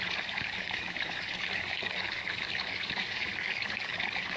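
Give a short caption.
Water pouring in a steady stream from the open end of a PVC pipe and splashing into the ditch water below, an even, unbroken splashing.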